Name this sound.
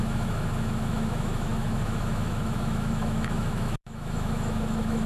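car engine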